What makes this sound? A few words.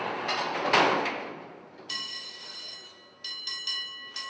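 lift door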